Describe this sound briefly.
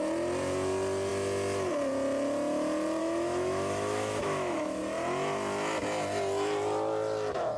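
Ford Mustang doing a burnout, its rear tyres spinning in smoke.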